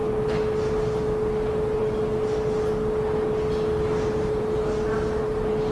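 A steady single-pitched hum sounds throughout, with a few faint, irregular clicks, typical of taps on an iPad's on-screen keyboard.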